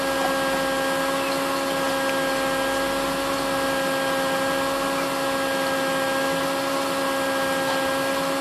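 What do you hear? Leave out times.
Steady electric hum of a small egg incubator's fan motor, one low tone with a ladder of higher overtones that never changes.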